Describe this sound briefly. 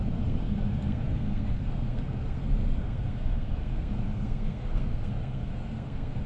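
Inside a Setra S415 LE business bus while it drives: a steady low diesel engine hum with tyre and road noise, and a few faint clicks from the cabin.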